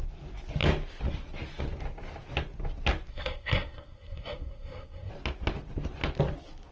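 Irregular light clicks and taps of hands working macrame yarn with a crochet hook, with one sharper knock about a second in. The tapping dies down about six and a half seconds in.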